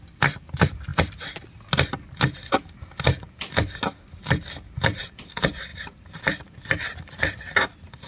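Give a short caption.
Kitchen knife slicing red bell pepper and green chili pepper on a wooden cutting board, each stroke a crisp cut ending in a knock of the blade on the board.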